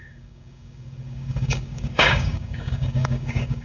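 A thrown knife striking the wooden throwing target block once with a single sharp knock about halfway through, after faint rustling.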